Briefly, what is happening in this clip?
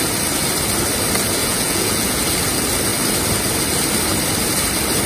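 Steady rushing roar of a waterfall, an even noise holding the same level throughout.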